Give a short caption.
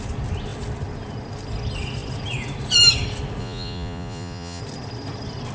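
Wild birds chirping and calling on and off, with insects buzzing in high thin held notes now and then.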